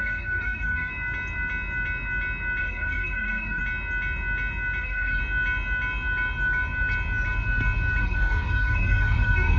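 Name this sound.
crossing bell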